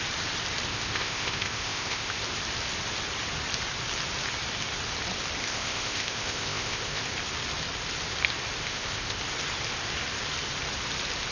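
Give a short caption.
Steady rain falling.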